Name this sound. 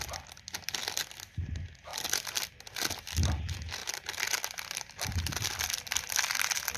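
plastic wrapper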